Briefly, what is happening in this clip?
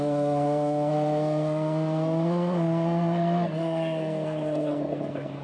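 A rally car's engine revving hard as the car comes up the stage.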